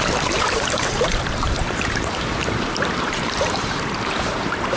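River water lapping and splashing close by on a choppy surface, with small scattered splashes, busier in the first couple of seconds, and wind on the microphone.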